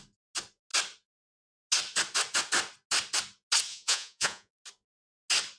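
Quick, sharp wiping strokes on the metal lid of a CPU as old thermal paste is rubbed off. About twenty short strokes come irregularly, bunched fastest in the middle.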